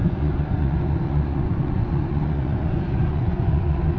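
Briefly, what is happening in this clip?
Homemade diesel-fired foundry furnace burning at full heat while melting iron: a steady low roar with an even hum running through it.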